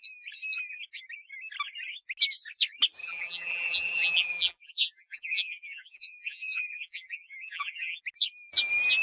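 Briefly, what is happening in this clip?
Crested partridge (roul-roul) calling.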